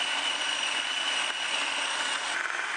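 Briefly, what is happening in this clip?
Electric food processor running at full speed, grinding raw chicken with onion, peppers and parsley into a kebab paste.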